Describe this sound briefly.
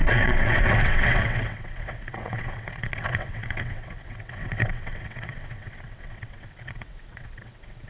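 Muffled water movement and handling noise picked up by a GoPro sealed in its waterproof housing, held underwater on a pole in a shallow stream.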